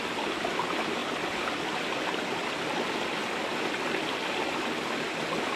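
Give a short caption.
Shallow, rocky stream flowing over and between boulders: a steady rush of running water.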